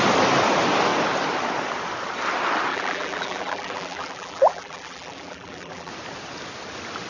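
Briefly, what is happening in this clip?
Recorded sea surf playing from a sleep-sounds app.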